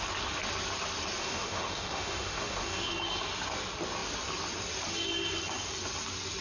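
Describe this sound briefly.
Pea-stuffed kochuri deep-frying in hot oil in a kadai: a steady sizzle and bubbling as oil is spooned over the frying dough with a wire skimmer.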